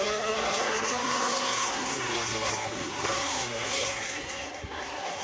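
Several racing motorcycle engines running at high revs as the bikes pass, overlapping, their pitch rising and falling.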